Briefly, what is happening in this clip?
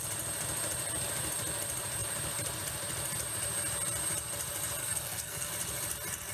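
KitchenAid stand mixer running at speed, its wire whisk beating egg whites while hot sugar syrup is poured in for Italian meringue. A steady motor hum with a thin high whine over it.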